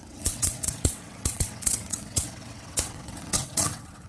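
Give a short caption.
Two Beyblade Burst spinning tops, Glide Ragnaruk and Perfect Phoenix, whirring in a plastic stadium and knocking into each other with many sharp clacks.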